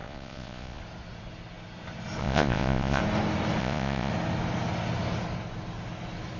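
Excavator engine running steadily, then about two seconds in it gets louder as the boom moves, with two sharp clunks close together; the sound eases back down near the end.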